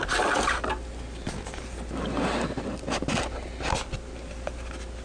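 Cardboard packaging being handled: an inner box sliding out of its sleeve with papery rustling and scraping, and a couple of sharp knocks, the louder one about four seconds in.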